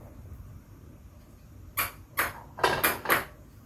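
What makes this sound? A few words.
glass teaware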